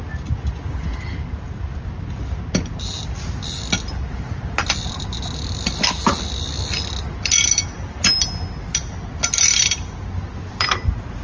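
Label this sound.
ratchet wrench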